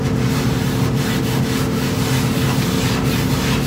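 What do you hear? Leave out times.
Cloth wiping and rubbing against a wooden kitchen cabinet in soft, irregular scratchy strokes, over a steady low hum.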